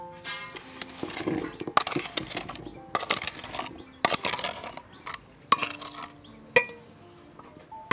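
Wet black jamun fruit tumbling out of a metal pan into a ceramic bowl, with the pan's rim clinking and scraping against the bowl and a wooden spoon pushing the last fruit out. A dense run of clatters comes first, then a few separate knocks.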